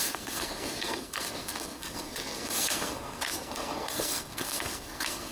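Irregular sharp clicks and taps of small hard items being handled, a dozen or so, the loudest two about three and five seconds in, over a light rustle.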